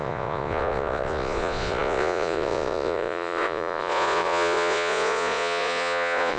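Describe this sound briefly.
Rally car engine revving hard on a stage.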